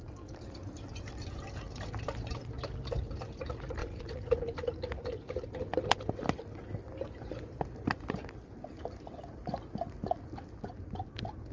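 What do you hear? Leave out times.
Water dripping, a scatter of sharp little drops and splashes over a faint background hiss.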